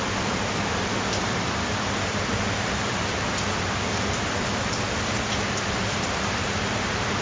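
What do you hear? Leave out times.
Heavy rain falling steadily, an even dense hiss.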